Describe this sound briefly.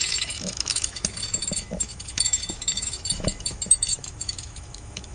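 Irregular light metallic jingling and clicking from a spinning rod and reel being handled.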